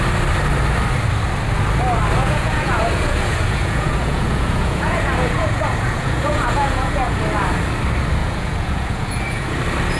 walking in the traditional market, Traffic Sound